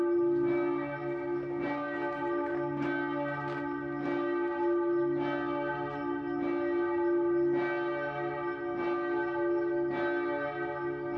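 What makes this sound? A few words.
bell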